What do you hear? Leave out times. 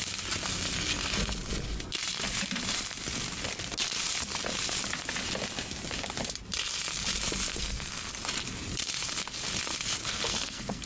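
Small gym chalk cubes filled with glitter being squeezed and crushed by hand: a dense, continuous crunching and crackling made of many small cracks.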